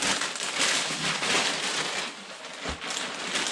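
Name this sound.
plastic bag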